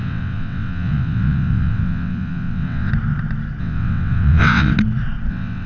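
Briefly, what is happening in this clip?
Wind from the airflow of a parachute descent buffeting the camera's microphone: a steady low rumble.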